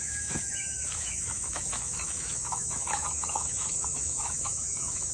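A steady high-pitched insect drone, with scattered light knocks and a few short faint animal-like calls around the middle.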